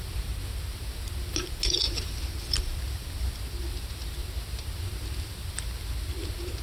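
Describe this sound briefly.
Steady low rumble with a few sharp, faint clicks.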